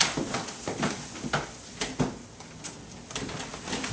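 A run of light, irregular knocks and clicks, about eight to ten over four seconds, like objects being handled and set down.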